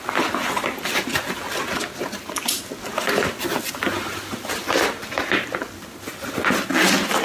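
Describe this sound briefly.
Nylon fabric of an Ozark Trail 45-litre backpack rustling and crinkling in irregular bursts as it is handled, with its straps shifting and a few sharp clicks.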